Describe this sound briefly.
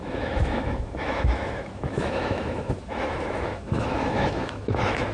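A hiker breathing hard, in and out in repeated hissing breaths, with the dull thud of boot footsteps on the mountain trail.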